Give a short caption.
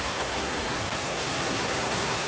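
Steady rain on the tent canopy, heard from inside the tent, with a few light knocks as camping gear is handled.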